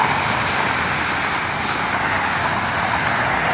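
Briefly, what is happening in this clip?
Road traffic.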